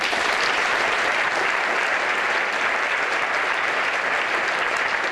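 Audience applauding a guest's introduction, setting in sharply at the start and holding steady and loud.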